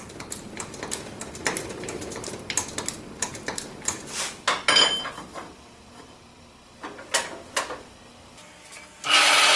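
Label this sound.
bandsaw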